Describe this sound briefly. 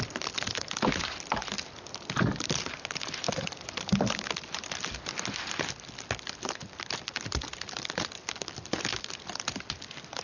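Fresh snow crunching under footsteps and hands, with dry wood cracking, as snow-covered branches are dug out and gathered for firewood: a steady run of irregular crisp crunches and cracks.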